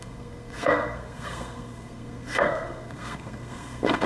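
Chef's knife chopping through zucchini onto a wooden cutting board: two sharp chops, about a second in and again just past halfway.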